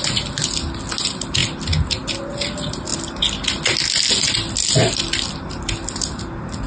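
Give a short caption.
Utility-knife blade scraping and carving into a ball of compressed, crushed soap, making dense, irregular crackly crunching as crumbs break off, with a few sharper snaps.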